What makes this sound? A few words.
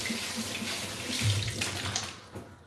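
faucet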